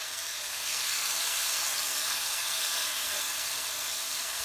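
Steaks searing in a pan of hot oil with garlic and onion: a steady sizzle that swells about a second in and holds.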